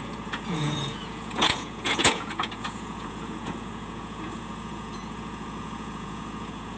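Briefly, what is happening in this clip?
JCB backhoe loader's diesel engine running steadily while its steel digging bucket knocks and scrapes against rock slabs.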